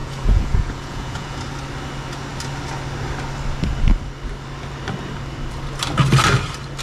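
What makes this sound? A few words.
cordless screwdriver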